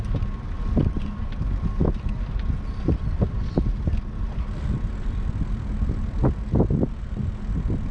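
Riding noise from a bicycle-mounted camera: wind on the microphone and a low road rumble, with frequent short knocks and rattles as the bike rolls over the pavement, a loud cluster of them about two-thirds of the way through. A faint steady high whine runs underneath.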